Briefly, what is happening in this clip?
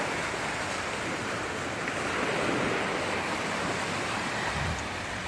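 Small, low waves breaking and washing up the sand: a steady surf wash that swells a little and eases.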